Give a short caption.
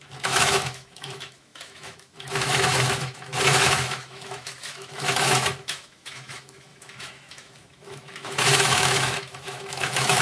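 Plastic LEGO Technic steering mechanism and rubber-padded tracks rattling and scraping against a tabletop as the roof-mounted steering knob is worked back and forth, in about six short bursts. The steering is stiff on this tracked model and is hard to turn.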